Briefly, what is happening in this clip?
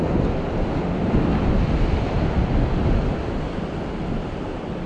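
Ocean waves breaking and washing up the shore, with wind on the microphone.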